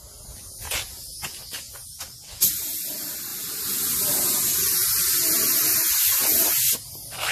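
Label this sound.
spray gun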